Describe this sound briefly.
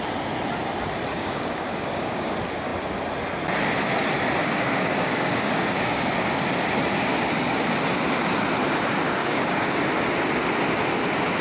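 Floodwater rushing in a swollen river, a steady noise of fast-moving water.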